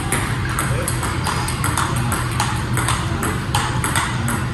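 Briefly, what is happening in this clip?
Table tennis rally: a celluloid-type ball struck back and forth between rubber paddles and bouncing on the table, a quick, even run of sharp clicks. A steady low hum runs underneath.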